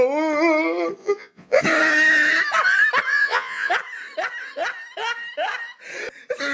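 Loud hearty laughter: a wavering, drawn-out laugh for about a second, then, after a brief break, a long run of laughs at about two a second.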